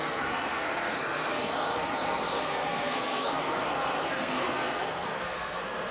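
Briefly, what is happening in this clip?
Handheld propane blowtorch burning with a steady roaring hiss, its sound shifting as the flame is swept over the vinyl wallpaper corner to heat and soften it.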